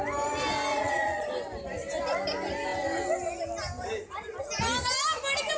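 Children's voices speaking and calling out, the voices getting louder and higher-pitched for the last second or so.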